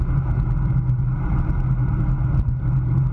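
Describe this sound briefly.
Steady rumble of wind buffeting the microphone of a camera on a road racing bicycle at about 25 mph, mixed with tyre and road noise.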